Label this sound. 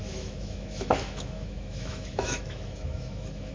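cleaver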